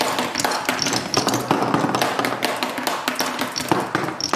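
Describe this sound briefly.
Marbles rolling and clattering down a Hape Quadrilla wooden marble run: a constant rolling rattle on the wooden tracks, dotted with many small clicks and clinks as the marbles drop through the pieces and knock together.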